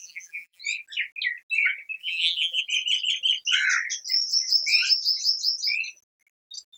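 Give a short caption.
Birds chirping and singing in short, high twittering and trilling phrases, with brief pauses between them.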